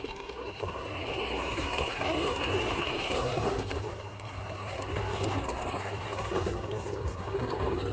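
Battery-powered four-wheel-drive RC truck driving, its motor running and tyres rolling over the ground in a steady noisy rush that gets louder about half a second in.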